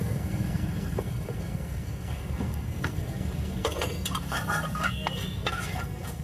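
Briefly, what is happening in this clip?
Metal spatula scraping and clinking against a frying pan as the masala is scraped out onto the eggs.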